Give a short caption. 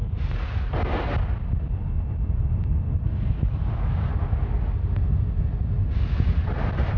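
Fuelled Falcon 9 rocket venting on the pad, with a steady low wind rumble on the microphone.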